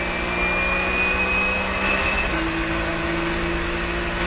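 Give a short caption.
Porsche 997.1 GT3 Cup race car's flat-six engine heard from inside the cockpit, accelerating hard with several gear changes.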